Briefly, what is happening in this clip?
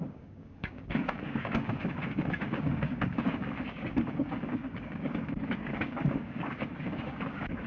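A brawl among a ship's crew.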